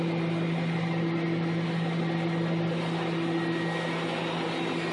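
Mazak AJV-25/404 vertical machining center running a cut: a steady hum that holds one pitch over an even rushing hiss of machining and coolant spray.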